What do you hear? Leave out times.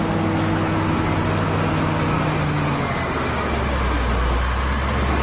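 CAT D7G crawler dozer's diesel engine running steadily.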